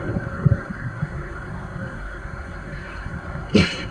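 Steady low background hum, with a single sharp knock near the end.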